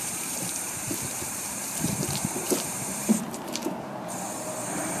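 Garden hose spraying water with a steady hiss, with scattered splashes and clicks as Great Dane puppies bite at the stream. The spray cuts out for under a second about three and a half seconds in, then resumes.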